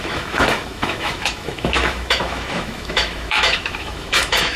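A small battery-powered portable selfie light being handled: irregular light clicks and taps of hard plastic.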